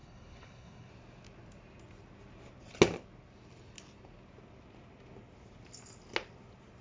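A baby's hands hitting a laptop: one sharp smack about two and a half seconds in, then a lighter tap on the keyboard near the end.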